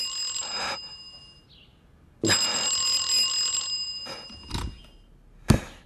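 Old desk telephone bell ringing twice, each ring about a second and a half long with a pause between. Then come two short knocks, the second sharp and loud, as the receiver is picked up.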